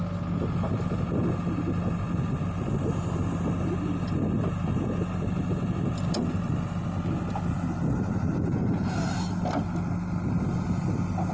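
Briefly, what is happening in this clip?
JCB backhoe loader's diesel engine running steadily under working load as its bucket digs soil and dumps it into a tractor trolley, with earth scraping and a few sharp metal clunks.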